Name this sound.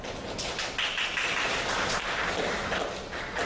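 applause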